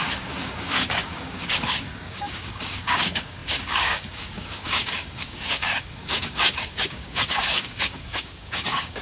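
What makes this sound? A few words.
sprinkler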